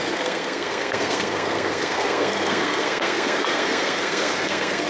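Bicycle rolling along a paved street: a steady hiss of tyres and air, with a few short sharp clicks about a second in and twice more past the three-second mark.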